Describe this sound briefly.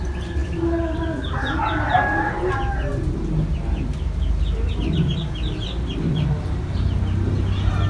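Backyard chickens clucking and calling.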